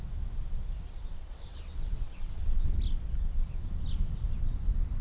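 Small birds chirping and twittering, with a warbling burst of high notes from about a second and a half to three and a half seconds in, over a steady low outdoor rumble.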